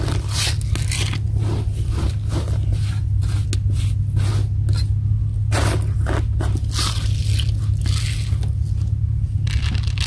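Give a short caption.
Irregular scratchy crunching and rustling from hands at work on dry ground and materials, short crunches coming in clusters, over a steady low hum.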